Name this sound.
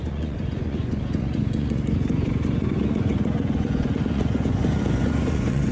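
motorcycle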